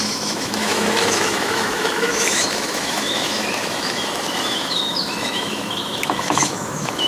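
Small electric RC crawler running slowly over sandstone, its motor and gears whining faintly while the tyres grip and crawl, with a few sharp knocks about six seconds in as the truck climbs onto the rock face.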